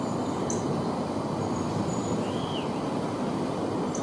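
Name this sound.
ambient noise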